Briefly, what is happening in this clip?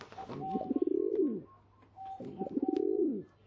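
Rock pigeon cooing.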